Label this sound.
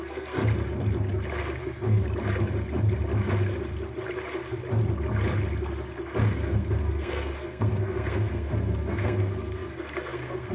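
paddling splash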